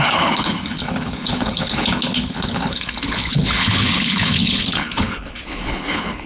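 Water running from a kitchen tap into a sink as hands are washed under it, with scattered small clicks.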